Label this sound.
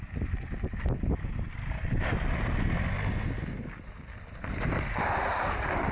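motorcycle engine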